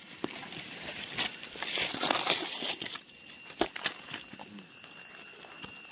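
Dry leaf litter rustling and crackling, with a couple of sharp snaps; the rustling is louder in the first half and quieter from about halfway.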